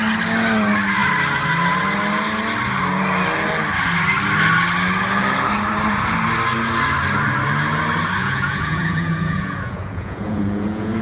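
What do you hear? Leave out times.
Drift cars running in a line around a course, engines revving up and down as the drivers work the throttle, with continuous tyre squeal.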